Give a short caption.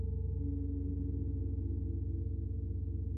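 Gongs ringing in a sustained low, droning wash of overlapping tones.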